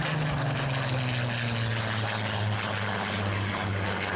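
Supermarine Spitfire's V12 piston engine droning steadily as the fighter flies past. Its pitch drops over the first second or so, then holds.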